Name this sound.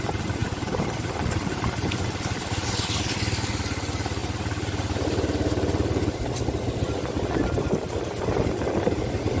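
quad bike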